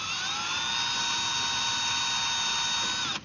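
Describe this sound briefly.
Handheld power drill backing out a license-plate screw.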